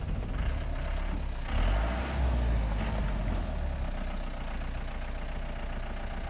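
Mahindra Marshal jeep's engine running as it drives slowly over a rough, rocky dirt track, with tyre and road noise, heard from outside the driver's window. It grows briefly louder about one and a half seconds in.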